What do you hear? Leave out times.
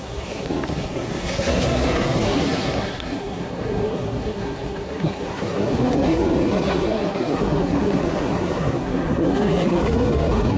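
Sea waves breaking and washing against shoreline rocks.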